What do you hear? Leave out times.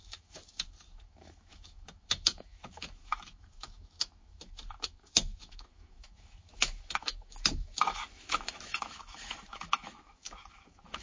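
Hands working an ignition switch loose from a steering column: irregular plastic clicks and rattles, with the key ring hanging from the ignition jangling.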